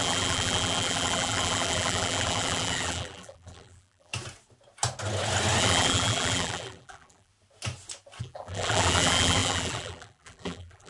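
A Singer electric sewing machine stitching. A steady run lasts about four seconds, then come two shorter runs that each speed up and slow down. Small clicks come in the pauses between runs.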